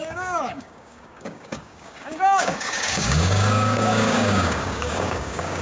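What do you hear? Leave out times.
A couple of sharp clicks.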